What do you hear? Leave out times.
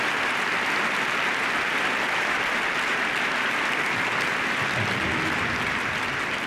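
Large audience applauding.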